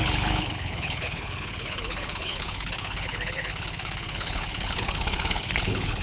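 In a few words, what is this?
tractor engine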